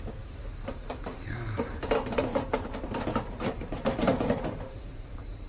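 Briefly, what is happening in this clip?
Cordless drill-driver whirring in short bursts as it backs screws out of a sheet-metal appliance casing. Between bursts come metal clanks and rattles as the loose panel is handled and lifted off.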